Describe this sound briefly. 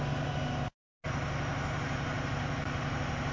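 Heavy vehicle engine running steadily at idle, a low even hum.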